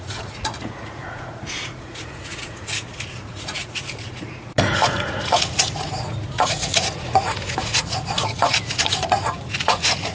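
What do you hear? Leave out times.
A kitchen knife slicing a raw onion held in the hand over a steel bowl: a run of short, sharp clicks as the blade cuts through and pieces drop into the bowl.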